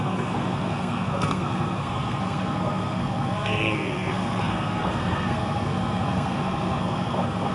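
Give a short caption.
A tow truck's engine idling steadily.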